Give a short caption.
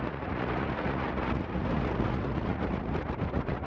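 Airflow buffeting the microphone of a camera mounted on a hang glider's wing in flight: a steady, loud rush of wind noise with a faint crackle.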